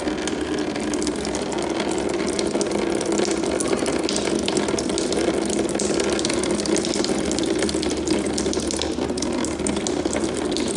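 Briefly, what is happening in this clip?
Thin stream of fluid running from the sump drain hole of a Ford Fiesta 1.3 engine and splashing into a drain pan: a steady trickle with small scattered splashes and drips.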